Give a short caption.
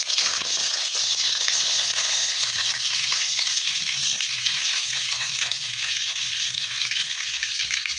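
Masala-coated fish frying in hot oil in a shallow steel pan.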